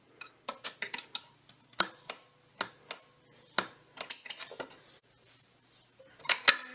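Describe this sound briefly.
Webster-Chicago 346 record changer mechanism running through a change cycle: irregular metallic clicks and clatters of its levers and gears.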